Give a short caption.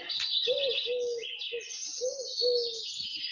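Recording of a Eurasian collared dove cooing: a steady series of low, repeated coos, with small birds chirping high above it throughout.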